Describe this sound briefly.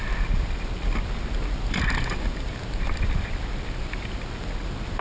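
Water lapping against a plastic kayak hull with a low wind rumble, broken by a few sharp knocks on the kayak.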